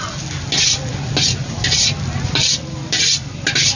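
Steel wok over a charcoal stove being stirred and scraped, about six short strokes roughly every half second, with sizzling from the hot pan and a steady low hum underneath.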